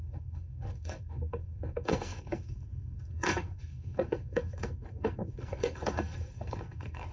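Knife blade cutting the tape on a round blind-box package: a run of irregular short scrapes and clicks, the sharpest about one and a half and three seconds in.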